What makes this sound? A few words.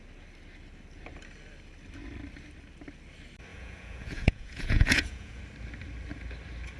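boat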